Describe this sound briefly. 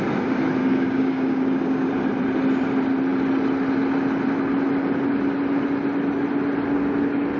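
Diesel engines of semi-trucks hauling trailers, heard one after another in separate shots as each truck moves past at low speed.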